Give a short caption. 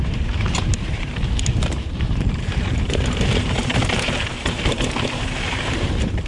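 Wind buffeting the microphone of a mountain bike's camera on a fast downhill run, over the tyres rolling on a dirt trail and the bike rattling over bumps.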